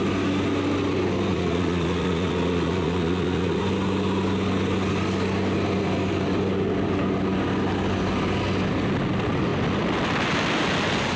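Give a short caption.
Loud, steady drone of a propeller aircraft's engines heard inside the cabin.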